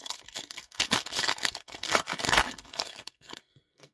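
Foil wrapper of an Upper Deck hockey card pack being torn open and crinkled: a dense crackling rustle, loudest in the middle, that stops about three and a half seconds in.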